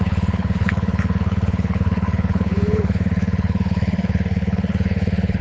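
Small engine running steadily at a constant speed, a fast, even, low-pitched throb.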